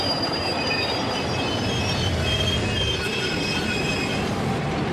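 Metro train braking into a station platform: a steady rumble of wheels on rail with several high squealing tones from the wheels and brakes, which fade out about four and a half seconds in as the train comes to a stop.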